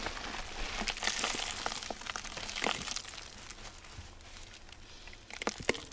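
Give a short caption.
Dry, loose soil scraped and crumbled away by hand, a gritty rustle with a few sharp clicks, while digging a buried glass bottle out of the dirt.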